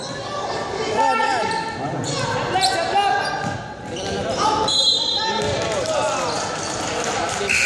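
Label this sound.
buzzer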